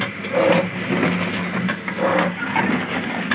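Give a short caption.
Naswar sachet packing machine running.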